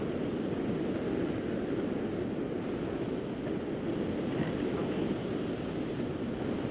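Steady background noise from an open microphone on a video call, a low even hiss with no distinct events. Faint voice fragments come through about four and a half seconds in and again just before the end.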